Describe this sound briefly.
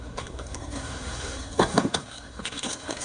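Handling noise from a handheld camera.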